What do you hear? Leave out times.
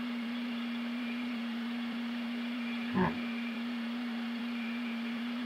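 A steady low hum on one unchanging tone, over a faint hiss.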